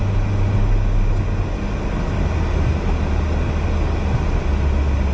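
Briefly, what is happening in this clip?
Car engine and tyre noise heard from inside the cabin while driving on a snow-covered road: a steady drone with a constant rush of road noise.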